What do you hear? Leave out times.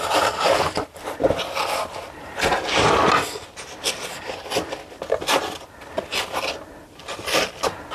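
Hands rubbing and smoothing the fabric of a small backpack laced with elastic shock cord: a string of irregular rustles and scrapes.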